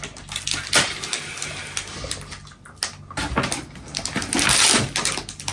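Sweet packaging and wrappers being handled and opened: scattered crinkles and clicks, with a louder crinkle about half a second in and another around four and a half seconds in.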